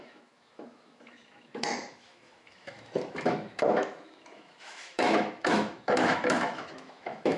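Sharp knocks and clacks, about a dozen over several seconds, from a hand tool and the metal parts of a model jet's main landing gear being handled and pulled apart by hand.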